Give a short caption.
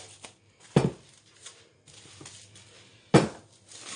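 A roll of cling film and a cling-film-wrapped ball of dough being handled on a wooden worktop: light plastic rustling and small clicks.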